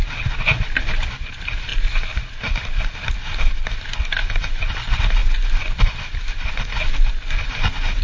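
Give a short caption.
Trek Slash enduro mountain bike riding down a dirt and gravel forest trail: tyres rolling over the ground and the bike rattling, with irregular low thumps as it hits bumps and roots.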